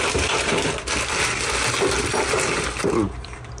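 Plastic bags of parts crinkling and rustling, with short light clicks and knocks from the parts and plastic bins being rummaged through.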